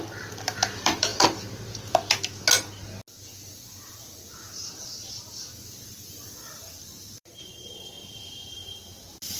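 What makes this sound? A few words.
spoon and bowl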